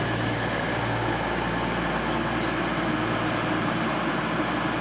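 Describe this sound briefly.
EMR Intercity diesel multiple unit moving along the platform, its underfloor diesel engines running steadily.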